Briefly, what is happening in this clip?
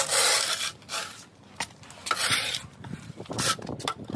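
Metal snow shovel scraping snow off concrete pavement.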